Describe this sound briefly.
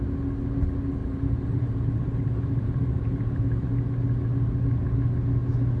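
Ceiling fan running steadily: an even motor hum with a low drone and a higher steady tone, over a soft rush of air.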